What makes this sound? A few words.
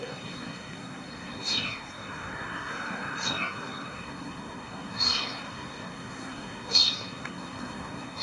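kitten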